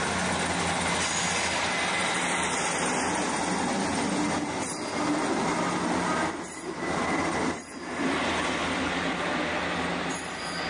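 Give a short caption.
Trains at a station platform: a South West Trains Class 158 diesel multiple unit running with a steady low engine hum, and a Class 444 electric unit moving along the platform.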